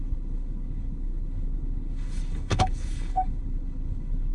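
Inside the cabin of a 2017 Ford Escape: a short shuffle and a quick cluster of clicks about two and a half seconds in, as the gear selector is moved from reverse to drive, with two short chimes from the park-assist system. A low steady hum from the idling SUV runs underneath.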